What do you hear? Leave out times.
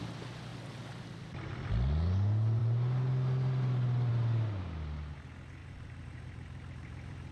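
Off-road vehicle engine running under a steady rushing noise while driving over rough ground.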